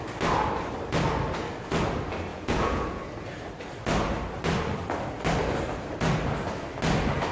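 Boxing glove landing light lead-hand jabs on a heavy punching bag, about one punch every three-quarters of a second, with one slightly longer break near the middle.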